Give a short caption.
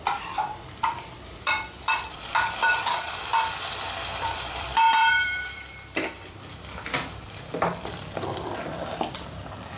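Steel spoon clinking and scraping in a small steel kadai while a tempering of dried chillies, onion and drumstick leaves sizzles in oil.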